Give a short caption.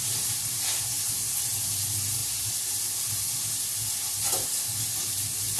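Mushrooms frying in a pan, with a steady sizzle, and a few light knife taps on a plastic cutting board.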